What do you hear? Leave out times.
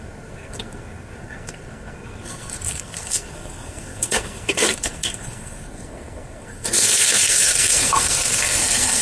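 A few light clicks of utensils.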